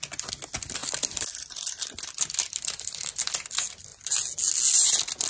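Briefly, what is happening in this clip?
Foil wrapper of a Pokémon trading card booster pack being torn open by hand.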